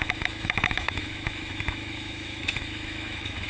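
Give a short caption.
ATV engine being ridden, its pitch rising and falling as the throttle is opened and closed.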